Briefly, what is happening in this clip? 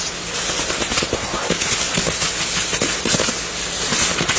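Dull thuds of grass turf sods being thrown and slapped down onto a packed-earth roof, coming in irregular clusters of soft knocks.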